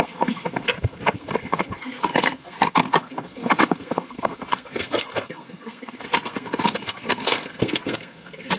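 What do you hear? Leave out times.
Hand screwdriver driving screws into a metal cabinet-door hinge, with irregular small clicks, taps and scrapes of metal against metal and board as the door is handled.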